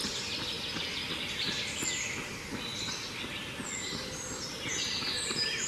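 Several songbirds singing at once in spring woodland: overlapping high chirping and trilling phrases, a little louder in the last couple of seconds.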